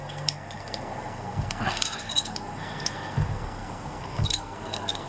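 Needle-nose pliers twisting stiff steel wire into a loop, with scattered small metallic clicks and clinks of metal against metal and a few dull bumps of handling.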